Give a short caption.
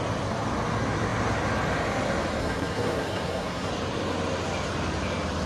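Truck horn sounding two short blasts.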